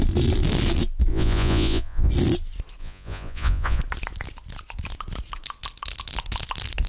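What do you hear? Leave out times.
Fingers with long acrylic nails rubbing and scratching the metal grille of a microphone: a loud, dense scratching with heavy rumble.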